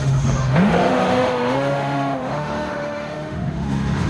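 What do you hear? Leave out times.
Trophy truck engines revving hard at racing speed on a dirt course, the pitch rising and falling again and again with throttle and gear changes.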